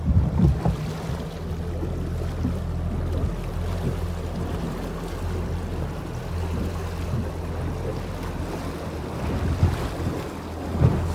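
Outboard motor on a fishing boat running steadily with a low hum, over the wash of choppy water and wind on the microphone. A brief louder rush comes near the end.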